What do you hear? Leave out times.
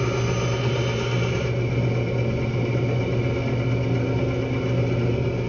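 Davis & Wells bandsaw running with a steady low motor hum while its blade cuts through dark hardwood fed against the fence.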